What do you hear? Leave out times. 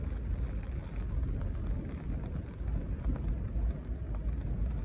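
Outdoor city ambience.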